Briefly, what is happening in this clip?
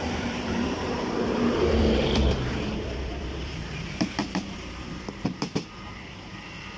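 Hammer tapping on a wooden door panel and its guide strip.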